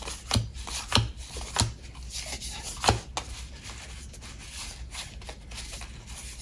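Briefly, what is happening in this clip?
Basketball trading cards being flipped through one at a time, each card giving a sharp click or snap as it is moved off the stack.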